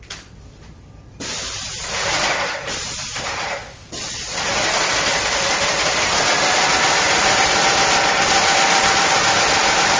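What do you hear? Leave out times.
Paint sprayer with a pole extension gun spraying paint: a loud steady hiss.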